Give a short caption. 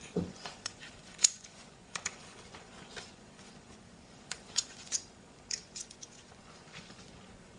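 A Kydex knife sheath and its belt clip being handled: scattered sharp plastic clicks and scrapes, irregular and unevenly loud, as the sheath is worked on a belt with the knife seated in it.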